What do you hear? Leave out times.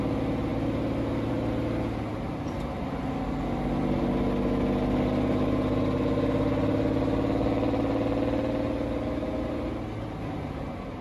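1958 Kenworth truck's engine pulling the truck along the road on a test drive after a head gasket replacement, running smoothly.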